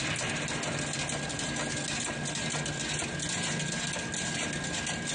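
Automatic chain link fence machine running, feeding and weaving wire into mesh: a steady motor hum with a constant thin whine and rapid clicking.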